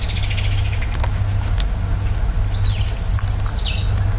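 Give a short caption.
Dry fallen leaves rustling and crackling in scattered clicks as a Eurasian red squirrel forages on the ground. Small birds call over it.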